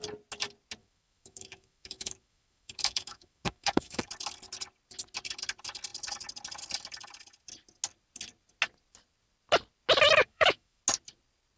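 Hand-tool work sped up six times: a socket ratchet clicking and metal parts clinking as the lock bracket's bolts are run in and tightened. Near the end come a few louder, short bursts.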